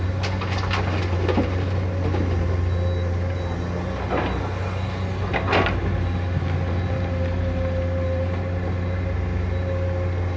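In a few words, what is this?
excavator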